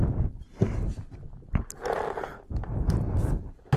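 Handling noise picked up by a microphone mounted on a paintball gun as the gun is lifted and moved around: uneven bumps, knocks and rubbing on the mic.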